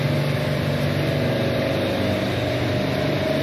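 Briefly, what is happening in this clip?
Steady engine-like drone of running machinery, holding an even pitch.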